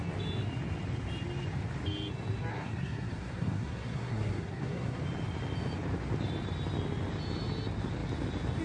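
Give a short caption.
Heavy rain hissing over steady road traffic.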